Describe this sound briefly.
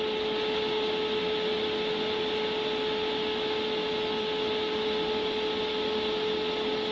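A steady machine hum with a high, even whine running through it, unchanging in pitch and level.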